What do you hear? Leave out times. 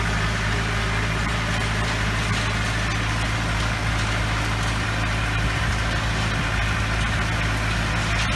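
Antonio Carraro TRX 9900 compact tractor's engine running steadily with a deep, even hum as it drives a rear-mounted rotavator tilling soil.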